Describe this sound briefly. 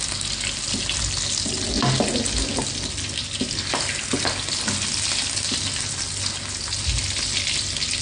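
Labang fish fat sizzling steadily as it renders into its own oil in an aluminium wok, with a few sharp taps of a wooden spatula against the pan.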